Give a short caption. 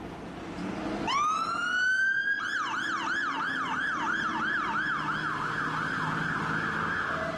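London Fire Brigade fire engine sirens.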